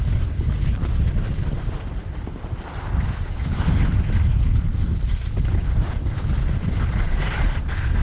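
Wind buffeting the microphone with a steady low rumble while skiing fast down a groomed run, with the hiss and scrape of skis on packed snow swelling in a couple of turns.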